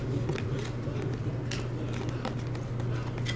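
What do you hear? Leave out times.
Glossy chrome trading cards being slid one at a time off the front of a hand-held stack: faint, irregular ticks and slides of card stock against card stock, over a steady low hum.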